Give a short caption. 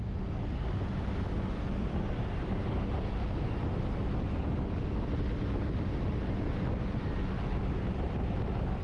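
Steady drone of a skydiving jump plane's engines mixed with loud wind rushing through the open jump door and buffeting the helmet camera's microphone.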